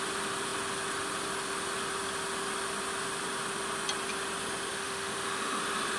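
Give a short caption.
Wood lathe running steadily with a constant hum while a lathe knife pares the small spinning spindle, with a few brief sharp ticks.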